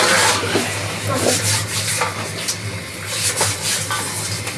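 Flour-covered hands rubbing and scraping in a metal bowl of flour, a dry rustling scrape that is loudest at the start.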